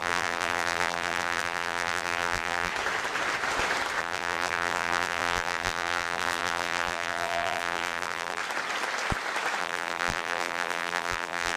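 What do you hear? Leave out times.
Audience applauding steadily: continuous clapping at the close of a concert piece.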